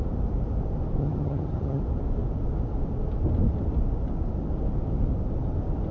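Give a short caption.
Steady low drone inside the cab of a Mercedes-Benz Actros 1848 truck cruising on the motorway: diesel engine and tyre and road noise, with an occasional light knock from bumps.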